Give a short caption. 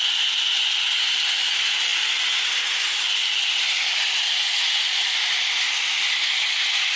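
Tractor-driven multicrop thresher running while threshing maize cobs: a steady hissing rush with hardly any low rumble.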